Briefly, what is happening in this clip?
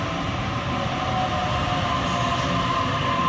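Sydney Trains Waratah double-deck electric train pulling in and stopping.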